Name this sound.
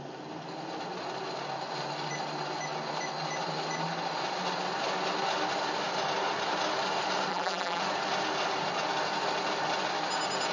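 wood lathe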